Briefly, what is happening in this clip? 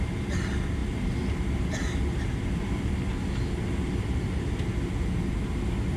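Cabin noise inside a Boeing 767-300 taxiing on the ground: a steady low rumble of the jet engines at low power.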